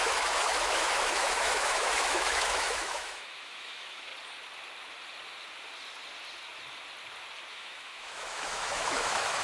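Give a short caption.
Creek water rushing and gurgling over rocks, a steady hiss of flowing water.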